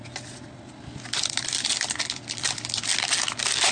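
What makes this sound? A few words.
card pack wrapper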